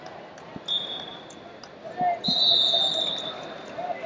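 Wrestling in a large hall: a couple of dull thuds of heavy bodies hitting the mat about two seconds in. There are two high, steady whistle tones, a short one about a second in and a louder one lasting about a second just after the thuds, over faint distant voices.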